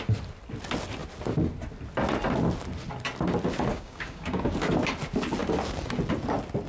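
Footsteps climbing a narrow old wooden staircase, the treads thudding and creaking irregularly under the climbers' weight.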